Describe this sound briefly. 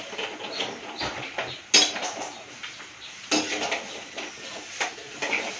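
A metal ladle stirring food in a metal cooking pan, clinking and scraping against it at an irregular pace.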